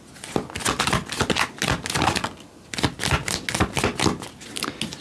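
A deck of tarot cards shuffled by hand: quick runs of crisp card snaps and riffles in two spells, with a brief pause between them.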